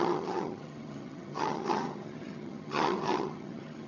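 A man's short, sharp breaths, forced out in quick pairs three times, in time with his punches while shadowboxing.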